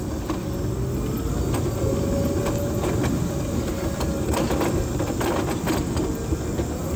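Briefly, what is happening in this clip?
Wheelchair rolling along a concrete sidewalk: a steady rumble with scattered sharp clicks.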